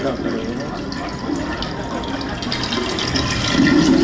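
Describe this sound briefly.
Water spraying and splashing from a stage water effect.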